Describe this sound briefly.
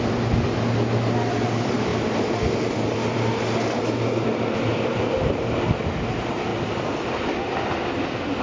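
Tobu 10030-series electric train pulling away and accelerating past the platform. Its traction motors and gears give a whine that climbs slowly in pitch as it gathers speed, over the rumble of the rolling cars.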